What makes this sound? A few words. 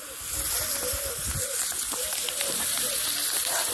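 animal calls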